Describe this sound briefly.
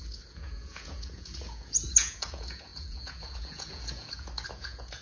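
A young monkey chewing corn kernels off the cob, a run of small irregular clicks and crunches.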